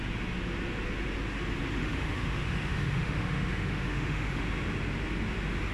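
Steady low rumble and hiss of a CRRC-built KTMB diesel multiple unit's running machinery, heard inside the coach.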